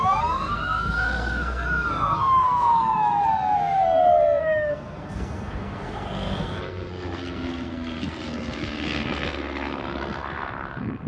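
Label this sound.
siren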